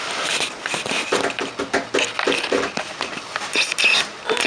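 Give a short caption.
Irregular small knocks, clicks and rustling as a cheap, flimsy-feeling small wooden shelf unit is handled and fitted together by hand.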